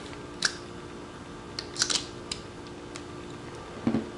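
Light clicks and taps of a screwdriver and a wooden rifle buttstock being handled on a workbench, a handful of short sharp ticks with the busiest cluster about two seconds in, over a faint steady hum.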